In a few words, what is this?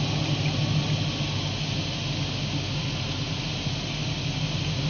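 tire deflating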